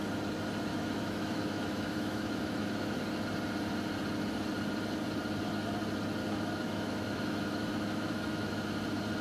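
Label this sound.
excavator engine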